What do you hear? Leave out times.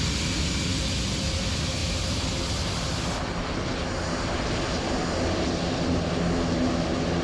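Airbus A400M's four TP400 turboprop engines running on the ground, their eight-bladed propellers turning, making a steady, loud drone of layered engine tones.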